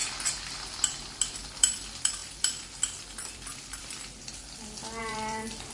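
Beaten egg for an Indonesian omelette (telur dadar) frying in hot oil in a wok with a soft sizzle. A metal spoon clinks against the ceramic bowl about twice a second as the last of the egg is scraped out into the pan. About four and a half seconds in there is a brief steady-pitched sound.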